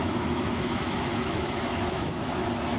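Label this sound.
jet aircraft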